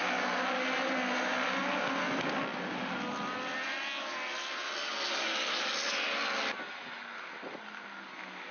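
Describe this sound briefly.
Several superbike racing motorcycles passing at speed in a pack, their engines revving up and down through the gears.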